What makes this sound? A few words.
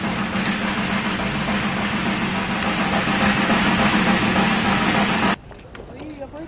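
brass band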